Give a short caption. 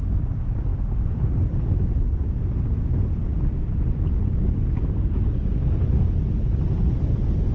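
Steady wind rumble buffeting the microphone, a loud, even low roar with no breaks.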